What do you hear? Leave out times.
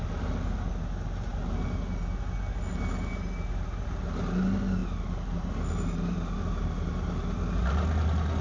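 Vehicle engine and road noise heard from on board while driving along a street.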